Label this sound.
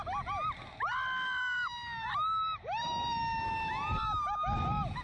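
screaming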